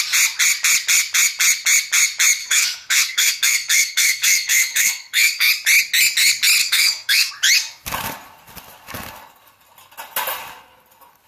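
Budgerigar held in the hand giving a fast, even series of short, sharp calls, about four a second, which stops about seven and a half seconds in; a few soft rustling sounds follow.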